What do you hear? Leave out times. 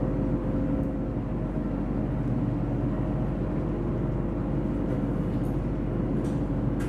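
BTS Skytrain running along its track, heard from inside the car.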